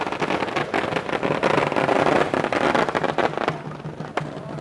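Strings of firecrackers going off in a fast, dense crackle that thins out about three-quarters of the way in, leaving a few scattered pops.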